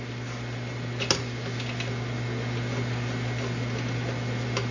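A steady low hum, with a single sharp click about a second in and a few faint metallic ticks from a screwdriver working the screws of a steel motor mount plate.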